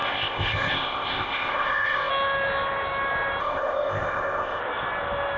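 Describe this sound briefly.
Homemade foam RC F-22's electric motor and propeller whining at high power.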